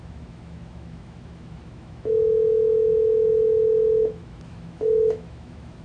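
Telephone ringback tone played through a small speaker: one steady two-second ring about one and a half seconds in, then a brief clipped burst of the same tone about four and a half seconds in. The outgoing call is ringing unanswered and is about to go to voicemail.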